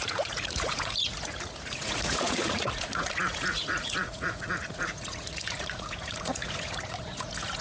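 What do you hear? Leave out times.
Ducks on a pool.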